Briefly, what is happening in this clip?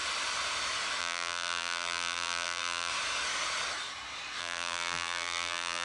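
Handheld hot air blower (heat gun) running with a steady blowing noise as it shrinks heat-shrink tubing over soldered wire joints.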